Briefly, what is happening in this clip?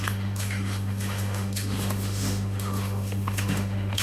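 A steady low hum, with scattered light clinks and taps of cutlery and hands on china plates and some chewing as people eat at the table.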